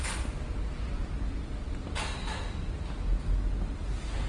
cologne, mainzerstr, altenpflegeheim, küche
soundmap: köln/ nrw
küchenarbeit im altenpflegeheim mainzerstr, mittags - geschirr und teller geräusche dazu strassenverkehr
project: social ambiences/ listen to the people - in & outdoor nearfield recordings